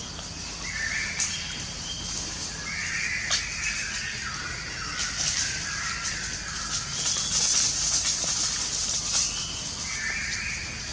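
Outdoor natural ambience: scattered chirping calls over a steady high hiss, with a few sharp clicks.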